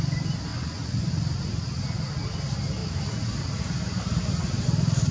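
A motor engine running steadily, with a fast even low pulse, getting louder about five seconds in; a steady high-pitched hiss sits over it.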